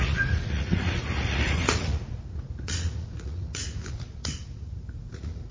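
Long-nosed butane lighter hissing at a line of chlorate-and-sulfur powder that does not catch: a steady hiss for about two seconds, then several short hissing spurts, over a low background hum.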